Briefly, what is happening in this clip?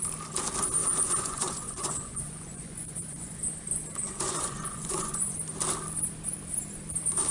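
Sped-up time-lapse audio from a black stork nest camera. A dense, high, squeaky chatter of forest birdsong runs throughout, over a steady low hum. Frequent short clicks and crackles of sticks in the nest come as the black stork lands and moves about on it.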